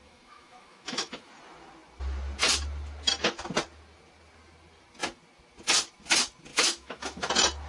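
Sharp wooden knocks and clicks as pine boards and a speed square are set down, butted together and shifted on a tabletop, about ten in an irregular run, the loudest a little under 3 seconds in and again around 6 to 7 seconds, some with a dull thud under them.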